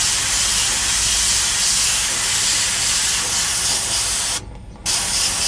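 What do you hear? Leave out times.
Airbrush spraying paint.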